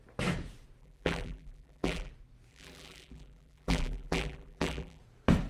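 Scuffing on stone: a run of short scrapes, about eight in six seconds, each starting sharply and trailing off, with one softer, drawn-out scrape about three seconds in.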